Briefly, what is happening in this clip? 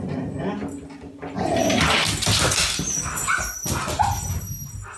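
Excited dogs whining.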